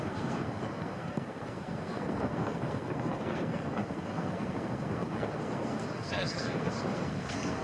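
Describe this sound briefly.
Outdoor waterfront ambience: indistinct voices of people nearby over a steady rush of wind on the microphone.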